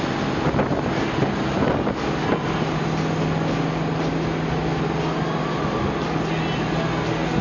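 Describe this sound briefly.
Nautique ski boat's inboard engine running at a steady towing speed, a constant low hum, with wind buffeting the microphone and the rush of water and spray from the wake.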